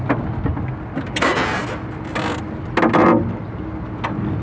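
Handling noise from cardboard firework mortar racks and boxes on a wooden platform: short scraping rustles, then a louder knock a little after halfway, with scattered clicks over a faint steady hum.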